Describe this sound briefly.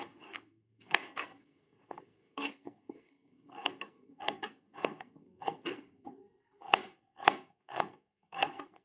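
Kitchen knife slicing shallots on a cutting board.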